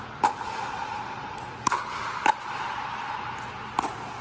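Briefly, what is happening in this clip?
A pickleball rally.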